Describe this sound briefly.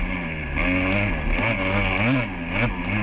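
Dirt bike engine being ridden hard, revving up and dropping back over and over as the rider works the throttle.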